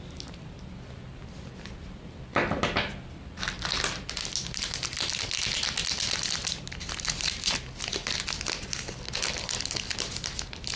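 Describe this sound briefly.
A foil-lined Kit Kat wrapper being torn open and crinkled by hand.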